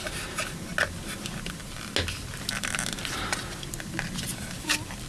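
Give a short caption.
Plastic Naruto figure parts clicking and knocking as they are pushed and twisted together onto the figure's stand: a handful of sharp clicks.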